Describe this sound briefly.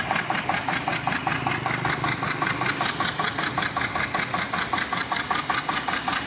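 Turbocharged single-cylinder horizontal diesel engine of a công nông farm truck idling with a rapid, even chugging.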